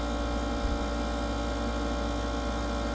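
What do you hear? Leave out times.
Traeger Select Elite pellet grill's combustion fan running: a steady electric hum with several fixed tones.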